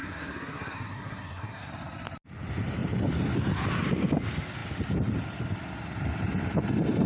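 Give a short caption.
Road traffic passing, including a motorcycle going by close.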